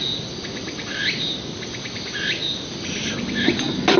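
Evening woodland insects chirring steadily, with a short rising chirp repeating about every second and a quarter. A sharp knock comes near the end.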